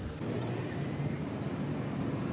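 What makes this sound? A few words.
traffic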